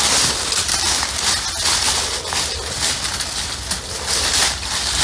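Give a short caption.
Rustling leaves and brush with small crackles and snaps of twigs as someone pushes through undergrowth carrying an armful of dry sticks, with footsteps on leaf litter.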